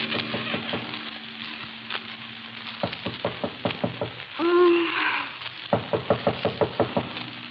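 Rapid knocking on a door in two runs of about seven knocks each, with a brief murmuring voice between them, over the steady hiss and crackle of an old 1940s radio recording.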